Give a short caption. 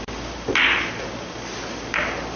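Pool balls struck during a shot.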